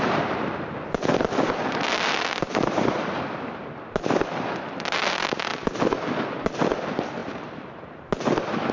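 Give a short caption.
Royal Fireworks 'Sunflower' (RFC 1418) consumer firework going off.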